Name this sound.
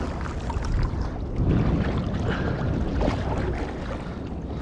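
water splashing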